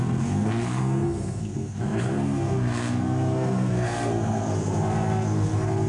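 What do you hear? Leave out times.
Peugeot 208 Rally4's turbocharged three-cylinder engine revved repeatedly.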